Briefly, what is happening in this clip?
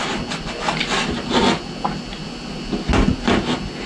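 Scattered light scrapes and knocks as a small ceramic bowl of smoked quail eggs is handled and turned on a stainless steel counter.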